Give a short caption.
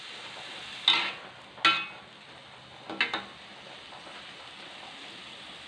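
Metal spatula scraping and knocking against a metal wok in about five sharp strokes while a stir-fry sizzles steadily.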